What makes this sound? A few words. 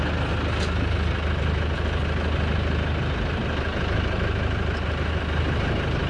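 boat engine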